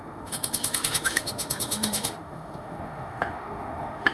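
Salt grinder being twisted over the bowl: a fast run of ratcheting clicks lasting about two seconds. A few sharp knocks follow near the end.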